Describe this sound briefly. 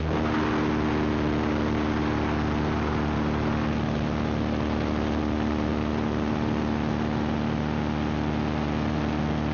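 Jump plane's engine droning steadily inside the cabin.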